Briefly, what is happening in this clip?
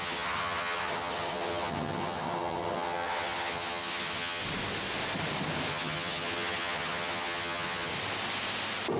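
Solid wood beams knocked and set down on a stacked mock-up.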